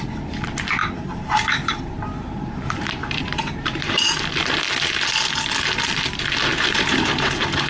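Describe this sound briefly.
A metal spoon clinking and scraping against a stainless steel mixing bowl, a run of light separate clinks.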